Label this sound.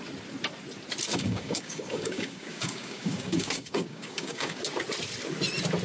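gull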